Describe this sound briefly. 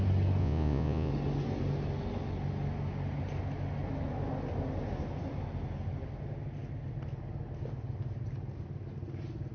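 Motor vehicle engine running with a steady low hum.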